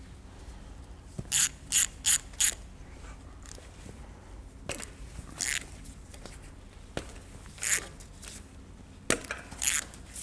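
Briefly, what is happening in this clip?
Socket ratchet wrench clicking in short bursts while spark plugs are worked out of an aircraft piston engine.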